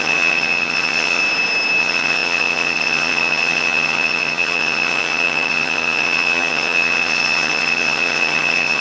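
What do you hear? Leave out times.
Fouga Magister's twin Turbomeca Marboré turbojets running steadily at ground idle, a high steady whine over a broad rushing noise.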